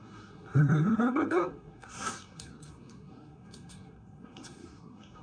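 A short vocal sound rising in pitch about a second in, then a brief noisy breath, then quiet mouth and chewing noises over a steady low hum.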